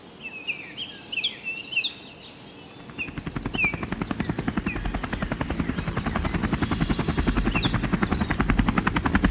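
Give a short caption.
Birds singing in short, scattered chirps over a quiet outdoor background.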